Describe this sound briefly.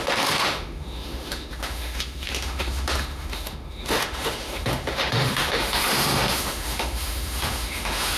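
Handling sounds of groceries being unpacked: a tin can set down on the counter, plastic shopping bags rustling, and items knocking against the countertop in irregular bursts.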